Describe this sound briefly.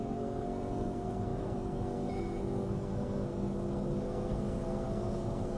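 Car engine and tyre/road noise heard from inside the cabin at highway speed.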